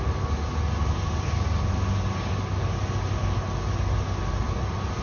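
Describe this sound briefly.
Steady hiss of water spraying from a hose nozzle onto a gold recovery machine's hopper screen, washing sand down into it, over a faint steady hum from the machine's water system.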